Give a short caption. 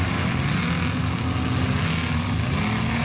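Several compact-car demolition derby engines revving hard together, their pitches rising and falling as the cars push and ram each other, with a few crunches of collisions.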